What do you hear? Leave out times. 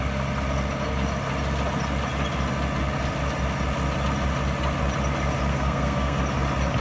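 Diesel engines of a mini excavator and a small crawler bulldozer running while they dig and push earth, a loud steady hum with a rhythmic low throb.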